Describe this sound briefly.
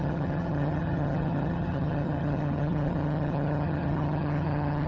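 Kohler diesel engine of a lighting-tower generator set running steadily at constant speed, with its generator powering the lit lamps.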